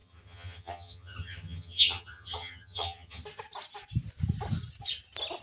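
Chickens clucking, a series of short calls with one sharp, high call about one and a half seconds in. A brief low rumble comes about four seconds in.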